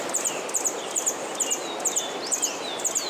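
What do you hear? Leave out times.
Steady wash of Atlantic surf under a dawn chorus of birds giving many short chirps.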